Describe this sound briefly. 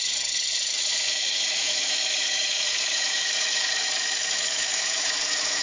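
A bowl gouge cutting into a large wooden bowl spinning on a lathe: a steady, loud shearing hiss as shavings peel off, from thinning the bowl's walls.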